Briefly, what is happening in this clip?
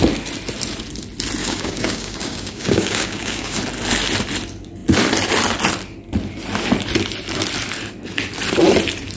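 Plastic packaging wrap crinkling and rustling as a parcel is handled and unwrapped, with some tearing.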